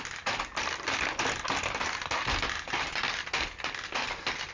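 Rapid, irregular clicking and ticking from a robot dog's leg joints (brushless motors with two-stage belt reduction, running in current control) as the compliant legs settle and adjust against the ground. A dull knock comes about halfway through.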